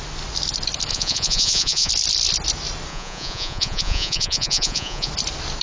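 Rapid sharp tapping of a bird pecking at a garden feeder close to the microphone, in two runs of about two seconds each, over a steady low hum.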